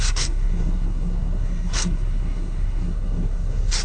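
Steady low rumble of a car idling, heard from inside the cabin, with four sharp clicks: two close together at the start, one about halfway and one near the end.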